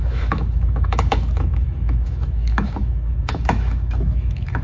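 Irregular sharp plastic clicks and snaps as a flat-blade screwdriver pries plastic push-pin retainers out of a car's underbody splash shield.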